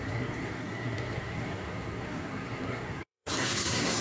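Breaded pork cutlets shallow-frying in canola oil in a stainless steel pan: a steady, fairly soft sizzle with light crackles. About three seconds in it breaks off for a moment and comes back louder.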